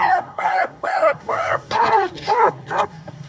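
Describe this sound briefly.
Newborn puppy crying.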